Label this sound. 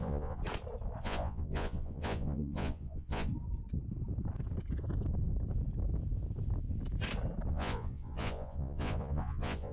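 gunfire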